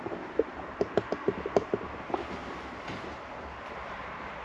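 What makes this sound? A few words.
knocks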